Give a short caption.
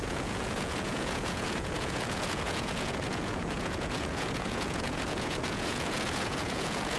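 Steady wind rush buffeting the microphone of a camera on a motorcycle at speed, with the bike's road and engine noise underneath.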